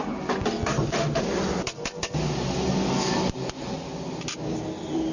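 Metal clinking and knocking as the housing of an inline diesel injection pump and the tools around it are handled on the bench, with a quick run of three sharp clicks about two seconds in.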